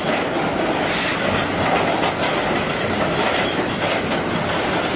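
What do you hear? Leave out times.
Freight train of loaded double-deck car-carrier wagons rolling past close by, its wheels rumbling and clattering on the rails in a steady, loud stream.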